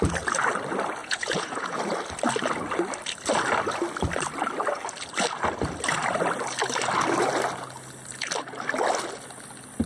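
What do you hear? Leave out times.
Kayak paddle strokes.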